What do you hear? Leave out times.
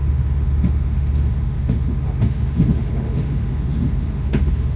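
Bus engine and road noise heard from inside the passenger cabin as a steady low rumble.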